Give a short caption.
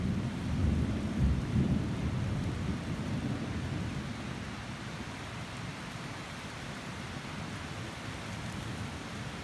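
Thunderstorm.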